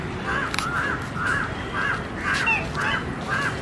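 Black swan calling: a steady series of short calls that rise and fall in pitch, about two a second.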